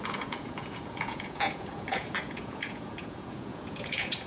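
A person drinking water from a glass mason jar: a handful of short swallowing clicks, spaced out at first and closer together near the end, with small touches of glass.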